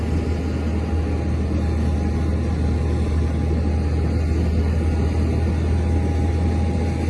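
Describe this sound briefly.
Steady jet aircraft noise from a Boeing 737 standing on the apron with a tow tractor at its nose: a constant low hum with one steady whine above it.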